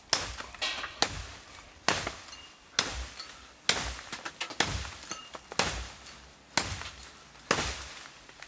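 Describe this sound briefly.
Hand-forged Kent pattern axe chopping hazel wood one-handed.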